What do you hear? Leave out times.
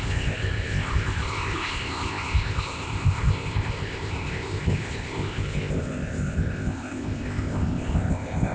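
D&S IQ Soft Touch 2.0 automatic car wash running over the car during its foam stage, heard from inside the cabin: a steady rush of spray over a low rumble.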